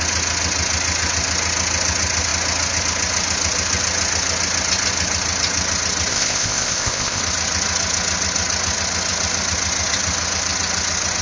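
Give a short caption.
1951 Ford 8N tractor's four-cylinder flathead petrol engine idling steadily.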